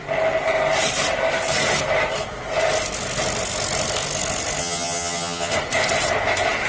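Small quarter-horsepower electric motor of a homemade coconut grater running steadily with a hum, spinning the grater head while a half coconut is pressed against it, adding a rough scraping rasp as the flesh is shredded.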